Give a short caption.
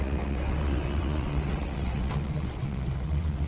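Steady low hum of a running motor vehicle engine with road traffic noise, with a few sharp clicks and knocks.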